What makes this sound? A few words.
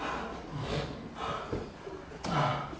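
breathing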